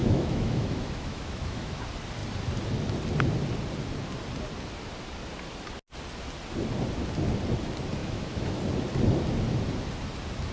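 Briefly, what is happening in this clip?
Waterfall: a steady rush of falling water with slow swells of deep rumble.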